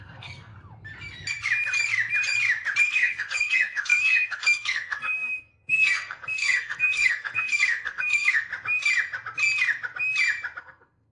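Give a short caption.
Grey francolins calling.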